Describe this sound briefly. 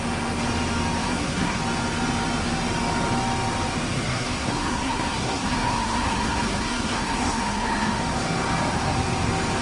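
Steady machine hum of a powered-up Mazak Multiplex W-200 CNC turning center, with a few steady whining tones. The highest tone drops out and comes back several times.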